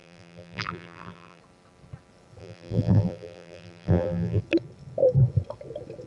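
Underwater water movement and gurgling, picked up by a submerged camera, with low muffled thumps about three, four and five and a half seconds in and a single sharp click just before five seconds.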